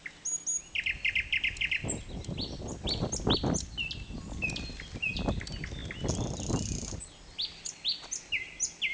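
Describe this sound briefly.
Nightingale singing: a string of varied phrases made of whistles, clicks and fast rattling trills, with short pauses between them.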